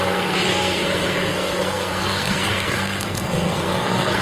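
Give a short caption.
Grapple skidder's diesel engine running steadily at a distance, an even low drone with a constant hum.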